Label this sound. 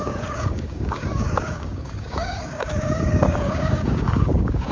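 RC car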